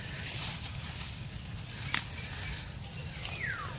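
Steady high-pitched drone of insects, with one sharp click about two seconds in and a short falling whistle near the end.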